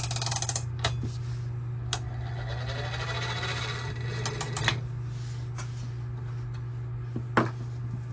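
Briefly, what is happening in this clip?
Vintage Gamewell fire alarm telegraph register and its take-up reel being worked by hand.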